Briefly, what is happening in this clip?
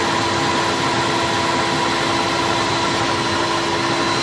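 Stand mixer's motor running steadily with a constant whine as its whisk beats eggs, sugar and orange juice into a thick, creamy cake batter.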